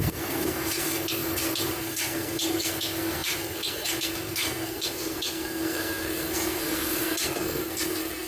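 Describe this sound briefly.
Oxy-fuel cutting torch on a circle-cutting arm hissing steadily as it burns a round blank out of iron plate, with irregular sharp clicks and a steady hum underneath.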